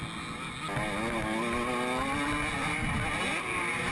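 Motocross bike engine heard from an onboard camera, climbing steadily in pitch as it accelerates from about a second in, then dipping and rising again near the end, over low wind rumble on the microphone.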